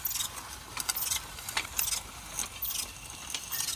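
Push garden seeder with two spoked steel wheels and a trailing drag chain, rolled over tilled soil while sowing wheat: its metal parts and chain clicking and rattling in irregular ticks, a few each second.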